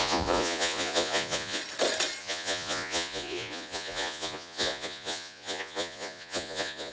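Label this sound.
dog bowl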